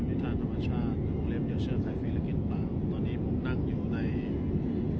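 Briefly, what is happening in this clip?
A steady, loud low rumble runs throughout, with a man's voice talking over it in short stretches.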